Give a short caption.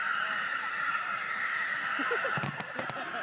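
Fireworks display: a loud, steady hiss from rising fountain-style fireworks, slowly dropping in pitch, with a crowd's voices underneath.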